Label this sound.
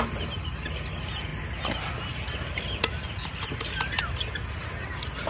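bird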